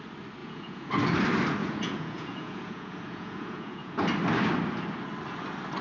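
Hitachi hydraulic excavator crushing a steel shipping container: the bucket forces the corrugated steel walls to buckle and scrape twice, about a second in and again about four seconds in. Each crunch lasts about a second over the excavator's steadily running diesel engine.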